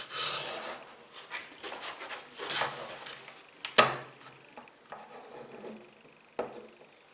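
Handling noise of a black plastic power adapter with its cable coiled around it: rustling and scraping as it is picked up off the tabletop and turned over in the hands, with a sharp click about four seconds in and a lighter knock near the end.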